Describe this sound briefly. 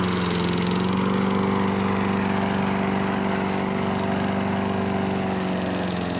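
Gas push lawn mower's small engine running steadily while cutting grass, its pitch dipping slightly now and then.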